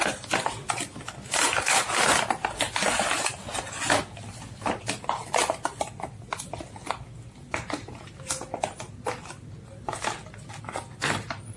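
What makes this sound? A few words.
plastic packaging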